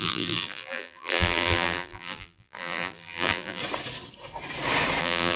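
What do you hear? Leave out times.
A tape-wrapped cardboard box being cut and torn open with a utility knife: irregular scrapes, rips and crinkles of packing tape and cardboard.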